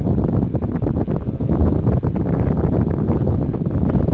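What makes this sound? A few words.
wind noise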